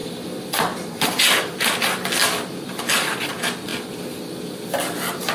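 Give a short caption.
A Ragdoll cat shifting and pawing about inside a cardboard box.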